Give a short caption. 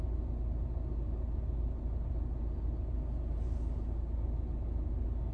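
Airbus A380 jet engines as a steady low rumble while it taxis.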